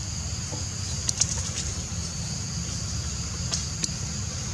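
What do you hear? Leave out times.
Steady outdoor background of a low rumble and a high hiss.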